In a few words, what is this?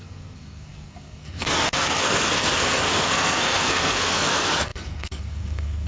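aerosol spray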